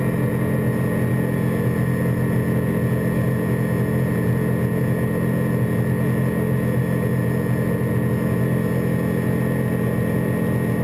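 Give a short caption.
Seven Marine 557 supercharged V8 outboard running hard at a steady high speed, its pitch holding constant throughout.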